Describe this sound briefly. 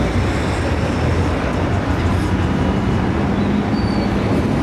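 Heavy road traffic: a steady rumble of bus, truck and car engines.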